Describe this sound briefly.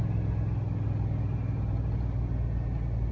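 In-cab sound of a 1999 Chevrolet Silverado's 5.3L LM7 V8 driving through a Cherry Bomb Extreme muffler: a low exhaust drone whose pitch slowly rises and falls.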